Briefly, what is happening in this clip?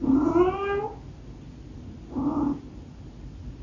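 A cat meowing repeatedly.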